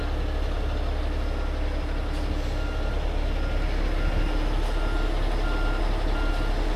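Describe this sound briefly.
Heavy rotator tow truck's diesel engine running steadily.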